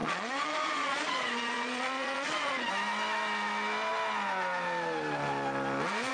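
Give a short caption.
BMW sport bike engine revving during a burnout, the rear tyre spinning and smoking.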